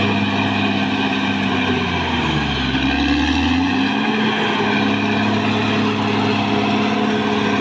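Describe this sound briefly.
Caterpillar D6R XL bulldozer's diesel engine running steadily as the machine pushes earth.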